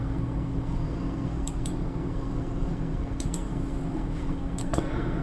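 Computer mouse button clicking, faint: four pairs of quick clicks spaced about one and a half to two seconds apart, over a low steady hum.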